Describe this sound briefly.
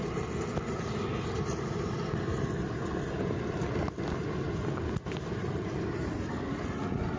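Truck-mounted borewell drilling rig running steadily, a continuous engine-driven machine noise.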